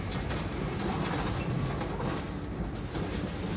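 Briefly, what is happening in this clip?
A scrap-yard material handler's grapple tearing and crushing the steel body of an armored truck.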